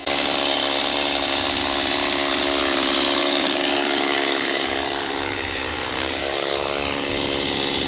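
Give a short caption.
Two-stroke chainsaw on an Alaska chainsaw mill at full throttle, ripping lengthwise through a black walnut log.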